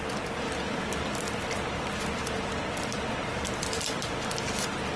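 Scattered small clicks and crinkles over a steady room hiss and faint hum, the loudest cluster about four seconds in, as gloved hands handle something small close by.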